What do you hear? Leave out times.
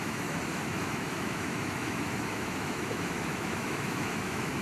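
Steady, unbroken rush of flowing river water.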